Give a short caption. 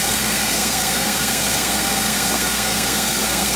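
Belt grinder running as a steel knife blank is ground to its rough profile, the hiss of the abrasive varying as the blade is pressed against the belt.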